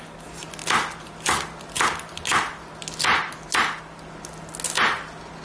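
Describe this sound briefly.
Chef's knife slicing green onion and green chili peppers on a cutting board.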